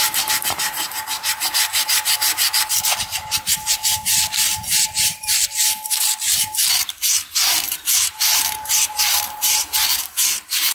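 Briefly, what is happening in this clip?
Green abrasive scouring pad scrubbing wet, rusty steel parts of an old tire inflator, scraping rust off in quick back-and-forth strokes.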